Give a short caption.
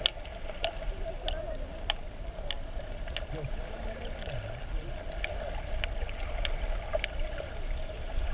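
Underwater sound picked up by a submerged camera in shallow sea: a low rumble of moving water with a steady hum. Scattered sharp clicks and crackles are heard throughout.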